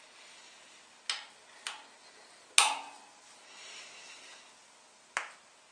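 A steel hex key and clamp hardware clinking on a milling machine table during setup: four sharp metallic clicks, the third loudest, with faint scraping between them.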